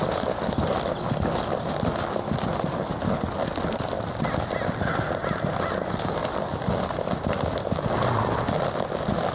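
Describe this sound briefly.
Hoofbeats of a quarter horse gelding loping on soft arena dirt, a steady stream of dull knocks.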